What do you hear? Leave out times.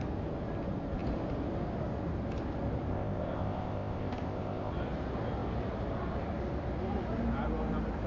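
Busy ambient noise of a crowded open-sided store yard: indistinct voices over a steady low traffic or engine hum, with a few faint knocks.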